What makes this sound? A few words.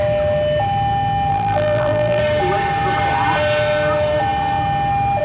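level crossing alarm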